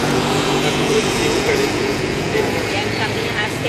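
Steady outdoor traffic noise with an engine running, and people talking in the background toward the end.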